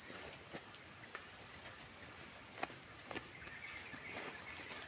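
Steady high-pitched drone of insects, with a few faint soft rustles and clicks from a bag being handled.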